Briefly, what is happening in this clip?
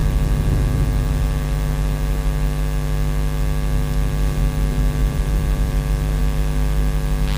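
Steady electrical mains hum: a low buzz with a stack of even overtones over faint room tone.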